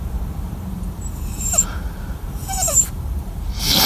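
Small dog whining in a few short, faint high whimpers, with a brief breathy puff of noise near the end: anxious crying at being separated from his person.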